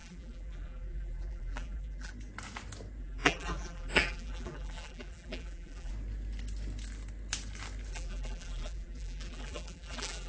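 Plastic packaging crinkling and tearing as it is peeled off a whole raw pheasant by hand, with two sharper crackles about three and three and a half seconds in.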